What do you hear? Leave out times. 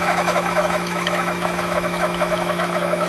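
Single-serve pod coffee maker brewing: a steady pump hum under a thin stream of coffee trickling into a ceramic mug.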